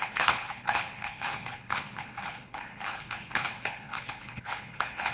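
Hand-twisted pepper mill grinding: a rapid, even run of short rasping grinds, about two to three a second.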